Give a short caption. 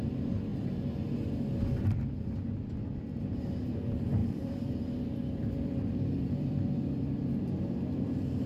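Kobelco SK330-10 crawler excavator's diesel engine running steadily with a constant hydraulic whine, heard from the cab, while the bucket scrapes and knocks against broken rock a few times.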